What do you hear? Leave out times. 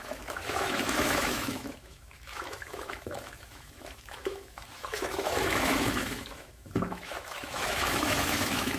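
A large soapy sponge is squeezed and released in a basin of sudsy water.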